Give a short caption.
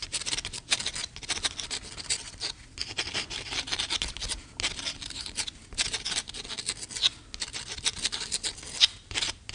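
A pen writing on paper: a fast run of short scratchy strokes, broken by brief pauses.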